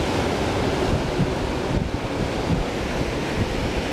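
Ocean surf breaking against the rocks at the foot of a sea cliff, a steady wash of waves, with wind buffeting the microphone.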